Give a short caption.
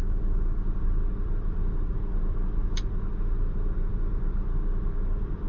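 2021 Audi Q5's 2.0-litre turbocharged four-cylinder idling in park, a steady low hum inside the cabin.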